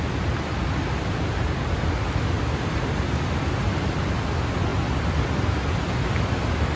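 Steady rushing of a waterfall, an even roar of falling water with no breaks.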